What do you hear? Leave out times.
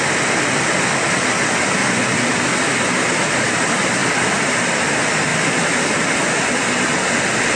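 River water pouring steadily over a curved dam spillway, an unbroken rushing.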